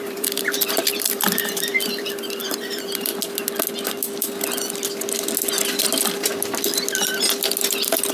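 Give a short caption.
Small clicks, taps and scrapes of a plastic hair dryer housing being handled and pried apart by hand with a small screwdriver, over a faint steady hum.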